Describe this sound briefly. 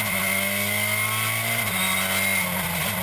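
Citroën C4 WRC rally car's turbocharged four-cylinder engine heard on board.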